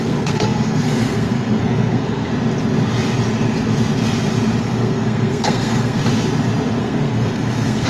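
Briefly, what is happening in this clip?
Chow mein noodles sizzling in a stainless steel frying pan while being stirred and tossed, with the utensil clicking and scraping against the pan now and then.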